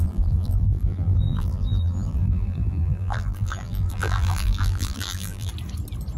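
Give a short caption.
Ambience of a swollen, fast-running river.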